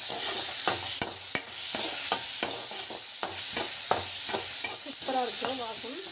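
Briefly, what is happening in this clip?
A spatula stirring chopped onions in a wet white mixture in a hot frying pan: steady sizzling, with frequent quick clicks and scrapes of the spatula against the pan.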